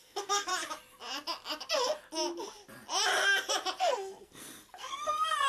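A toddler laughing hysterically in repeated bursts of giggles and squeals, loudest about three seconds in.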